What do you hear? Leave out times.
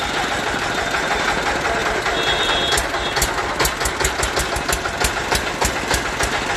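Small green single-cylinder stationary diesel engine running steadily.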